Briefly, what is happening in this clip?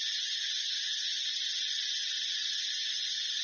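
Steady high-pitched hissing buzz that does not change, with no distinct calls or knocks.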